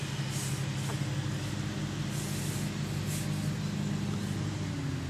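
An engine running steadily with a low hum, which drops in pitch and stops near the end.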